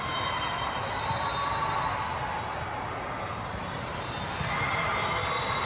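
Crowd noise in a volleyball gym: many voices at once, with several drawn-out high calls over the general din.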